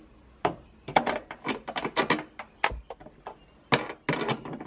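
Uneven clicks, clinks and knocks of a rear seatbelt buckle's metal anchor and its loosened bolt being handled and lifted off the floor-pan anchor point.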